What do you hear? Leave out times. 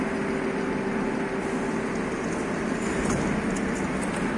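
Subway train standing at a station platform, running with a steady rumble and hum.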